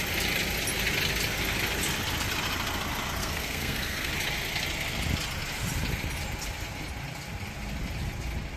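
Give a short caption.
Diesel engine of a DAF XF truck idling steadily, a continuous low rumble.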